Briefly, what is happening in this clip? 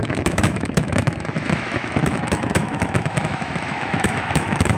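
Fireworks display going off in quick succession.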